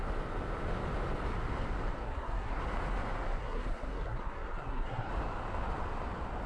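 Steady wind and road noise of a motorcycle being ridden along a wet road: wind rushing over the microphone, mixed with the engine and the tyres on wet asphalt.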